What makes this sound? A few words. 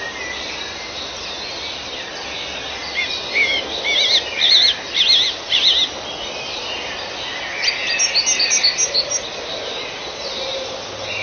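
bird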